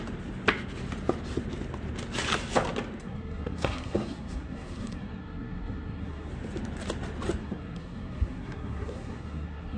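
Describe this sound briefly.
Handling of a cardboard graphics-card box, with scattered taps and scrapes.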